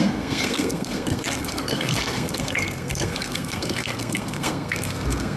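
A hand working raw boneless chicken pieces in lemon juice and salt in a bowl, making a scatter of small, irregular wet clicks and squelches.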